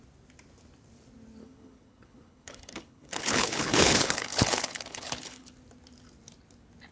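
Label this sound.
paper bag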